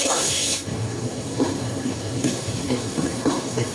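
Cubed tofu frying in hot oil in a wok: a loud sizzle that cuts off suddenly under a second in, then a quieter sizzle as a spatula stirs, knocking and scraping against the wok several times, loudest about three and a half seconds in.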